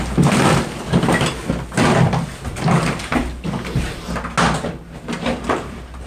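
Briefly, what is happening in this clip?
Footsteps on a floor littered with broken plaster and rubble: irregular crunches and knocks.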